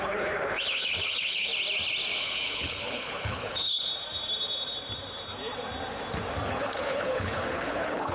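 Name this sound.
whistle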